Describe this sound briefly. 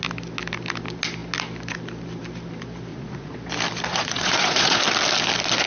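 A few sharp plastic clicks as a mobile phone is handled.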